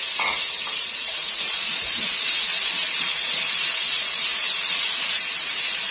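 Sliced red onions frying in hot oil in a kadai, a steady sizzling hiss, as they are stirred with a spatula.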